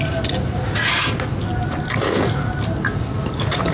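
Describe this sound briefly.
Chopsticks and metal tongs clinking and knocking against bowls and a metal wok at irregular moments while curry noodles are served and eaten.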